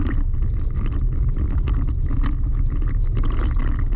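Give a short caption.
Pickup truck driving a rough gravel road, heard from inside the cab: a steady low rumble from the tyres and suspension, with frequent small clicks and rattles of gravel and loose parts.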